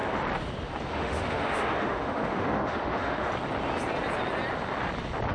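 Wind rushing over the onboard camera microphone of a Slingshot ride capsule swinging high in the air, a steady buffeting that gusts louder with a deeper rumble near the end.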